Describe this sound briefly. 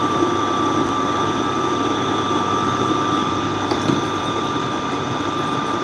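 Tormek sharpening machine running steadily with a constant whine, while a knife blade held in a jig is drawn along the turning coarse grinding stone.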